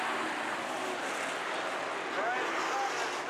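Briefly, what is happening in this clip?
A field of dirt-track Sport Mod race cars racing, their V8 engines revving up and down in many overlapping rising and falling whines as the cars pass and go through the turns.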